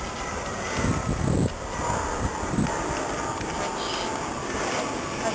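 Wind rumbling on the microphone, with a few low thumps as a large folded paper poster is handled and opened out, most of them between about one and one and a half seconds in.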